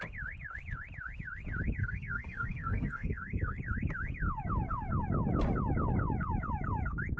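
Car alarm siren sounding: a fast warbling tone about four times a second, switching about halfway to rapid falling whoops, then cutting off shortly before the end. A single sharp click is heard during the whoops.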